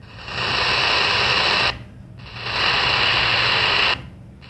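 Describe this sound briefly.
CS-106 DSP portable radio hissing with medium-wave static from its speaker.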